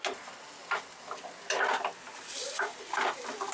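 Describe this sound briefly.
Spatula knocking and scraping against a frying pan and a bowl as thick cassava fufu dough is stirred and shaped, with many short clacks in quick succession.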